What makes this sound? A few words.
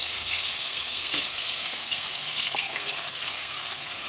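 frying fish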